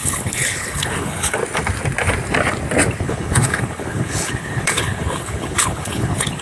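A ladle stirring a watery pork curry in a clay pot, the liquid sloshing, with irregular sharp knocks as the ladle hits the pot wall. Water poured into the pot just before the stirring begins.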